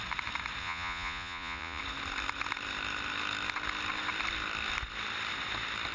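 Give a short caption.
Off-road motorcycle engine running at road speed on gravel, under a steady rush of wind and tyre noise on the microphone.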